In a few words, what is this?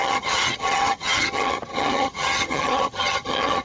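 rasp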